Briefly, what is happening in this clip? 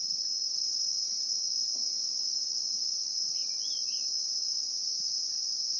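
Dense, steady, high-pitched shrilling of cicadas, the insects known in South Africa as Christmas beetles, with a few faint short bird chirps.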